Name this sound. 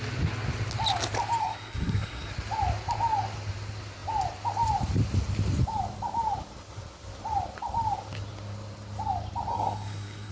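dove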